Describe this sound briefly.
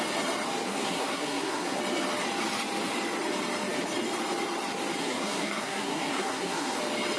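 Railway level-crossing alarm sounding its slow two-note warning, alternating a higher and a lower tone, over a passing train and a crowd of idling motorcycles.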